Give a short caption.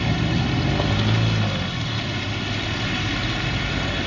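Freight train's covered wagons rolling away along the track, a steady low rumble that slowly fades as the train recedes.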